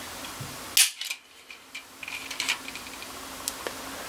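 Unloaded Ruger 22/45 Lite pistol dry-firing as a trigger pull gauge draws its factory trigger back: one sharp click of the trigger breaking and the hammer falling about a second in, at a pull of about four and a half pounds. A few faint clicks and handling noises follow.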